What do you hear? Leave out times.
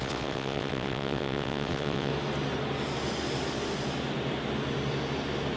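Steady machine hum with a constant hiss of room noise, and a couple of faint clicks.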